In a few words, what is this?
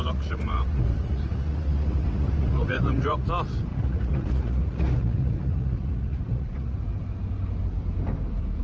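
vehicle engine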